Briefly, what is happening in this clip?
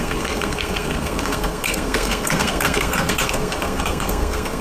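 Computer keyboard being typed on: faint, quick keystrokes in irregular runs, over a low steady hum.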